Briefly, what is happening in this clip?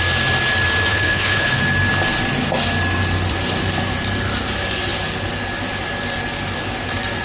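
Thick, sticky broken-wheat and sugar laddu mixture being scraped out of the pan onto a plate: soft squishing with a couple of light clicks, over a steady faint hiss.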